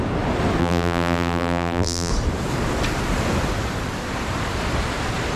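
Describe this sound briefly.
Ocean surf washing and breaking against a rocky shoreline, a steady rushing noise, with wind on the microphone.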